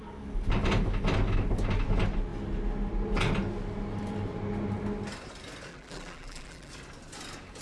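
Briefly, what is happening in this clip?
Cable car gondola machinery picked up through a contact microphone.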